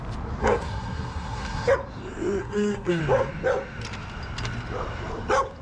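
A dog barking, about five sharp single barks at irregular intervals, with a stretch of lower, softer sounds between them in the middle.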